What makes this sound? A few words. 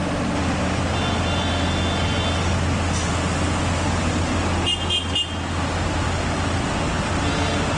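truck engine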